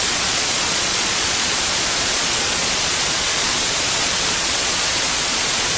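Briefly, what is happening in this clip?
Loud, steady static hiss like white noise, unchanging throughout, with no other sound heard through it.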